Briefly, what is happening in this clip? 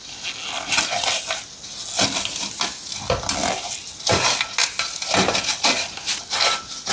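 Flat-blade screwdriver unscrewing a rusted slotted screw from a rusty sheet-steel stove housing.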